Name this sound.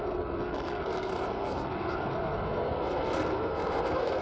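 jet engine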